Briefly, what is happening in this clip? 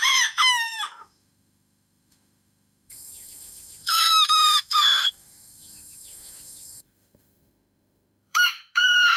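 Bantam roosters crowing.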